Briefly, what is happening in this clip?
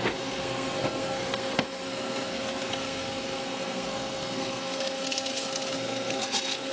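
Machine shop background: steady hum of running machinery with a constant mid-pitched whine. Over it come a few light metal knocks and clicks as steel bars are set on a fixtured workpiece on a horizontal mill table.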